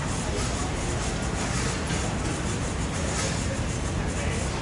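Steady background noise of an airport terminal hall: a constant low rumble of ventilation and distant activity.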